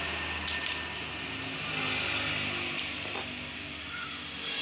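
A low steady engine-like hum that fades out about two seconds in, with a few light clicks and knocks of scrap copper and the sack being handled.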